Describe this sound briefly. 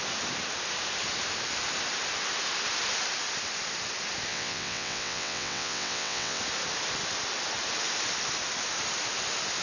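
Ocean surf on a sandy beach.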